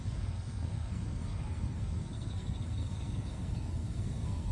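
Outdoor ambience with a steady low wind rumble on the microphone. A faint bird trill of about ten quick notes comes a little over two seconds in, and a few short chirps follow.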